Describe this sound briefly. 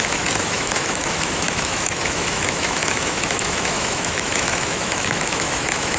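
Steady rain, pattering with frequent sharp ticks of drops.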